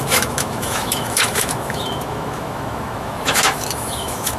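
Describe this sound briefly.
Scattered light clicks and metal taps as a sheet-metal patch is handled on a steel cart top and spring clamps are snapped onto it, over steady background noise.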